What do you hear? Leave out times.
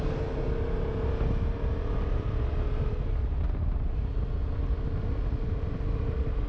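Motorcycle engine running while riding, its pitch rising and falling with throttle and gear changes, under heavy wind noise on the microphone.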